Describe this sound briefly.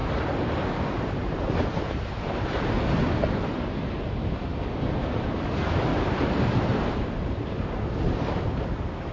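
Surf washing onto a sandy beach, with wind buffeting the microphone.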